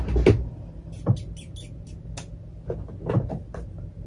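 Makeup products being rummaged through and handled while a highlighter is picked out: a scatter of light clicks and knocks, some sharp and high, cases tapping and being set down.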